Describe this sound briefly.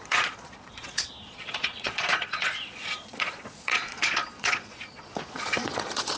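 Vehicle roll-out side awning being pulled out by hand: fabric rustling and crinkling, with sharp clicks and knocks from its frame and poles.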